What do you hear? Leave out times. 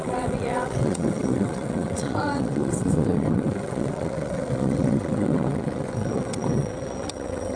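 A loaded truck's engine running steadily.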